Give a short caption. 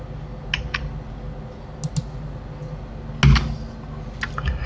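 Computer keyboard keys being pressed in scattered single strokes and short groups, about a dozen in all, over a faint steady hum.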